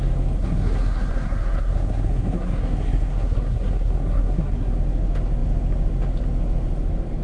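Steady low rumble of a pickup truck's engine idling, heard from inside the cab.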